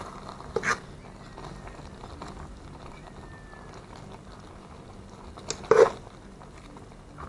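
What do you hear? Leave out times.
Fork stirring rice and peas in a metal cooking pot.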